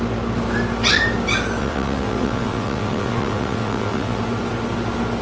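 Steady machine hum, like a room air conditioner running, with two brief high squeaks sliding upward about a second in.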